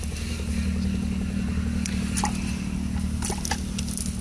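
A motor running steadily at an even pitch, with scattered small clicks and crackles as hands pick through a cast net strewn with snail shells.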